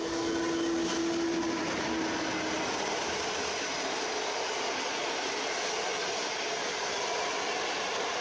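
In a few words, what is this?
train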